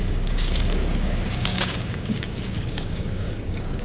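Aluminium foil wrapped around a kebab crinkling faintly as it is handled and lifted, a few scattered crackles with one louder one about two seconds in.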